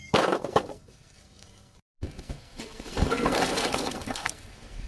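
Palmyra sprouts tipped off a steel plate, knocking against the metal and splashing into a steel pot of water, for about two seconds in the second half. A short clatter comes about half a second in.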